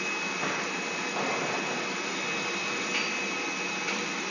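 Flatbed screen printing machine running: a steady whirring motor with a high whine that holds one pitch, and a couple of faint clicks from its control-panel buttons about three and four seconds in.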